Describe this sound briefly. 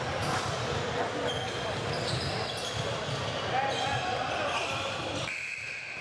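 Basketball bouncing on a hardwood gym court during a game, with repeated short knocks and unclear voices of players and spectators echoing in a large gymnasium.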